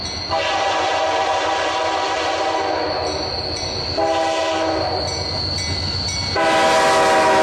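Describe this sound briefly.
Train horns sounding long, steady blasts in a series of spliced clips, switching abruptly from one horn to the next.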